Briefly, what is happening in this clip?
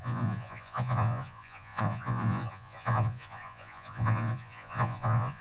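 Kayak paddle strokes.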